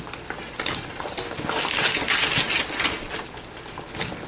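Curry gravy boiling in a frying pan, a steady bubbling crackle, with light plops as fried pakoras are dropped into it.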